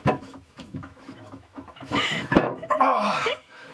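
A man groaning, straining and laughing as he squeezes through a tight hatch, with a sharp knock near the start and a longer strained groan in the second half.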